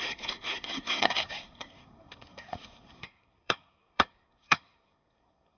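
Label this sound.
hand saw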